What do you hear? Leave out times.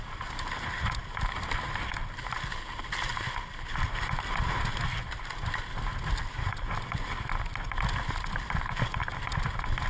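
Skis sliding and scraping over packed snow during a downhill run, with many small clicks and chatter. Wind rumbles on the action camera's microphone.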